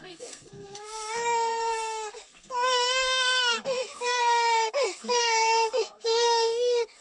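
A baby crying: five loud, drawn-out wails of about a second each, starting about half a second in.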